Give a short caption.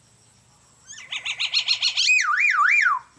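Common hill myna mimicking an ambulance siren: a fast run of bright pulses.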